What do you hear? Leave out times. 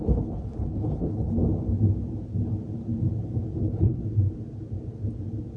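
Thunder rumbling.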